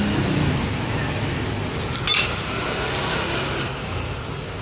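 Steady low background hum with one sharp metallic click about two and a half seconds in, as the pinion housing of a rack-and-pinion steering gear is handled and seated on the rack.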